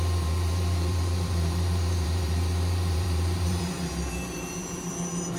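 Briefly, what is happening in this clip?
Mori Seiki ZL150SMC CNC lathe running under power.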